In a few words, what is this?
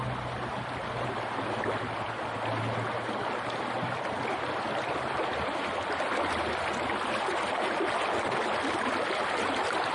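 stream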